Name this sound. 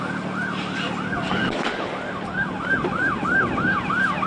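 siren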